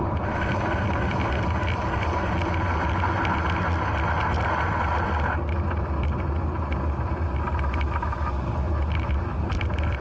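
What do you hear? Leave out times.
Steady wind and road rumble on a bicycle-mounted camera's microphone as the bicycle rides along a paved road, with frequent small knocks from bumps in the surface. Car traffic passes close by.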